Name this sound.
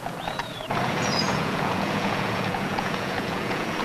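horse hooves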